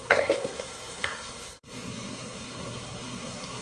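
Chicken in soy sauce and water simmering in a covered pan: a steady bubbling hiss over a low hum. A brief clatter comes about a third of a second in, and the sound cuts out for an instant near the middle.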